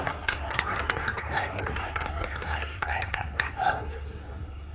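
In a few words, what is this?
shouting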